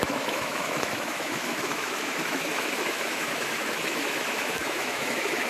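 Flowing water rushing steadily, as at a stream or waterfall, starting abruptly just after the beginning.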